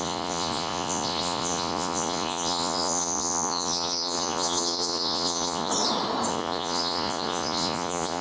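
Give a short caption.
Garden birds chirping and singing, many short overlapping calls throughout, over a steady background hiss.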